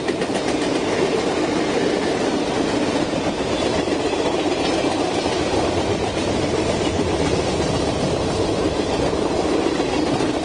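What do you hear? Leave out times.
Freight train cars, tank cars among them, rolling past close by: a steady loud rumble of steel wheels on rail, with the clacking of wheels over the rail joints.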